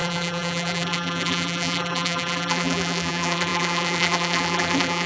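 Scroll saw running steadily while cutting curved circles out of a wooden block: an even motor hum with a buzz. It cuts off suddenly near the end.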